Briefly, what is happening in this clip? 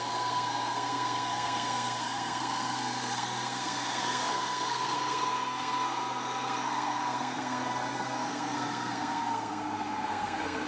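Mitsubishi Fuso tanker truck's diesel engine pulling slowly uphill under load, a steady heavy drone with a steady high whine over it.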